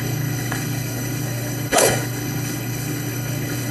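One short, sharp snap about two seconds in as tape and paper are handled, over a steady low hum.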